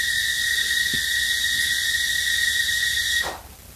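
A steady high-pitched whistling tone with a fainter overtone above it and a hiss, which cuts off suddenly about three and a half seconds in.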